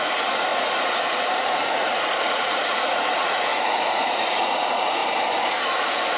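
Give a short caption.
Gas soldering torch burning steadily with a loud, even hiss as it heats copper elbow and coupling joints for sweat-soldering.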